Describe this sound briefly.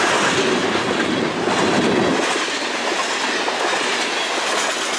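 Freight train of double-stack intermodal well cars, with a few flatcars and tank cars, rolling past at track speed: a steady rumble of steel wheels with rhythmic clicking over the rail joints.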